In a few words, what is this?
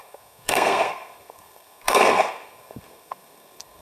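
pistol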